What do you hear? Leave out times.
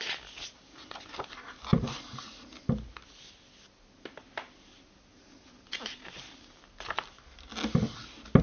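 Pages of a thin stapled paper booklet being turned by hand.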